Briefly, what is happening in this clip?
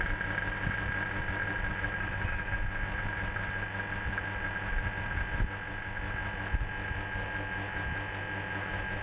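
Vacuum pump running steadily as it draws a vacuum on a laboratory planetary mixer's sealed bowl: an even mechanical hum with steady tones.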